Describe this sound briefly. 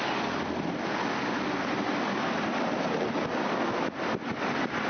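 Street traffic on a multi-lane city avenue: cars and a minibus driving past, a steady wash of engine and tyre noise.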